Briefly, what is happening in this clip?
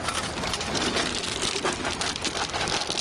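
Tractor engine running.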